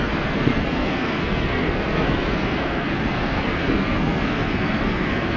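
Surf breaking along a sandy beach: a steady wash of waves, with wind buffeting the microphone.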